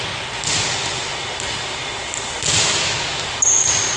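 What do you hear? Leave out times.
Volleyballs being hit and bouncing on a hardwood gym floor.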